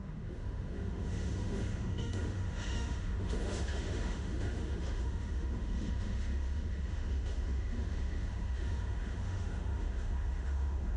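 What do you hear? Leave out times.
Freight cars and a CN diesel switching locomotive rolling slowly over a level crossing.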